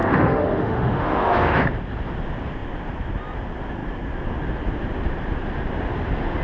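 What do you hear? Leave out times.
Wind rushing and buffeting over the camera microphone of a paraglider in flight.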